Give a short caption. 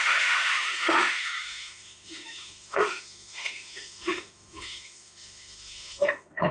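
Chicken sizzling as it fries in a pan.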